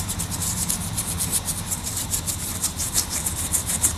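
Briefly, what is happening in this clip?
Stiff paintbrush scrubbing and dabbing a wet, watered-down paint wash into rough plaster rock castings.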